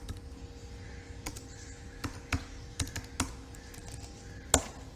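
Computer keyboard being typed on: a dozen or so separate keystrokes at an uneven pace, with one sharper, louder key strike near the end.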